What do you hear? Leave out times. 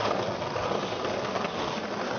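Skateboard wheels rolling over stone paving, a steady rumble, with two sharp clacks of the board.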